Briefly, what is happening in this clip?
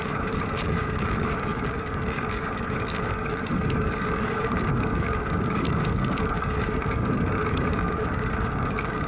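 A vehicle engine running steadily, with wind buffeting the microphone.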